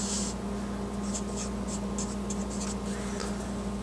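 Felt-tip marker drawing on paper: faint, short scratchy strokes in two runs, over a faint steady hum, with one small click late on.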